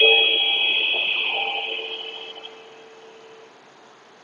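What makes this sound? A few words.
timer chime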